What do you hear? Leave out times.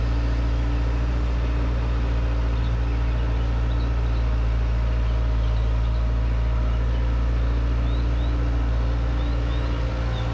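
Hydraulic excavator's diesel engine running steadily under load.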